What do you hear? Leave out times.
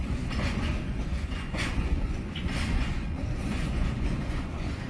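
Freight train of BOXNHL open steel wagons rolling past, steel wheels clicking over the rail joints over a steady low rumble.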